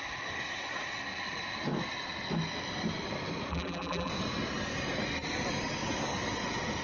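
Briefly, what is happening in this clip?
Steam locomotive Mh.1 of the 760 mm narrow-gauge Waldviertelbahn standing, hissing steam with a steady high ringing tone and a few sharp metallic clanks.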